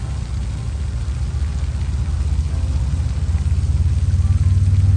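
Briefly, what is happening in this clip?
Misting water feature spraying fine jets of mist over rocks: a steady hiss and patter of spray.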